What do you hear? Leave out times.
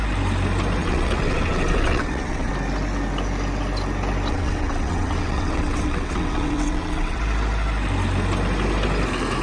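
Heavy diesel earthmoving engine running steadily at a low, even pitch.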